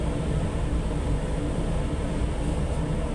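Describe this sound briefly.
Steady roar of a gas wok burner with a low hum running through it, and a few light clinks of a metal ladle against the wok.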